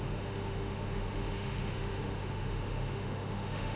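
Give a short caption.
Steady factory machinery noise in a car-body paint shop.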